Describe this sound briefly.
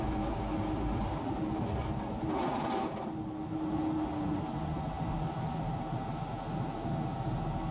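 Heavy diesel engine of a crane running steadily, heard from inside its cab, with a deep rumble and a steady drone.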